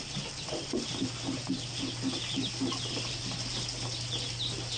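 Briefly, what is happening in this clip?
A large brood of ducklings peeping, many high calls overlapping constantly.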